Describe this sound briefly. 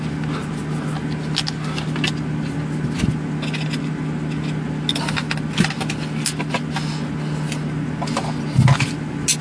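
Scattered light clicks and clatter of small plastic and metal RC buggy parts and tools being handled on a workbench, over a steady low hum.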